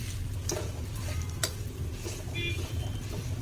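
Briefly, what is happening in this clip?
Spatula scraping and knocking against a metal kadai as leftover rice is stir-fried, with a light sizzle underneath. The strokes come in irregular flurries over a steady low hum.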